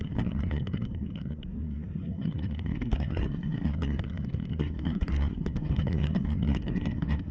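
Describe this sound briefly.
Mountain bike riding over a loose, stony dirt trail, heard through an on-board action camera: a steady low rumble of wind and tyre noise on the microphone, with constant irregular clicks and rattles as the bike runs over gravel.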